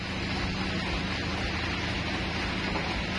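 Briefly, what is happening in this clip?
Band sawmill's motor running steadily with a constant hum, while a large log is shoved into place on the carriage.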